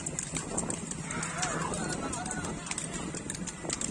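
Hooves of a pair of racing bulls clattering on the road as they pull a cart, over a steady low rumble, with people shouting in the background.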